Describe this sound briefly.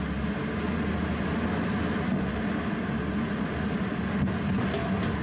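Pindad Excava 200 excavator's Deutz BF06M2012C six-cylinder diesel engine running steadily under hydraulic load as the machine digs, with a constant low drone.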